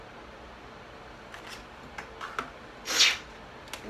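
Makeup items being handled on a desk: a few light clicks and taps about halfway through, then a short loud hissing rush about three seconds in, over quiet room tone.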